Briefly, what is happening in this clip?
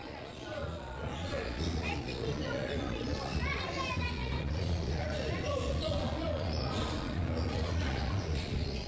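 A basketball bouncing on a hardwood gym floor, with scattered voices of players and spectators sounding through a large, reverberant gymnasium.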